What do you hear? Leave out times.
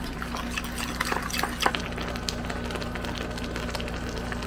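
Metal spoon and utensils clinking and clattering against ceramic dishes and a pot in three short bursts, over a steady low hum.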